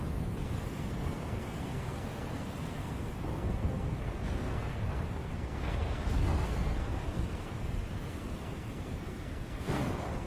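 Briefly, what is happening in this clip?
Thunderstorm over the sea: a steady rush of heavy rain and surf, broken by about six short, sharp cracks of thunder.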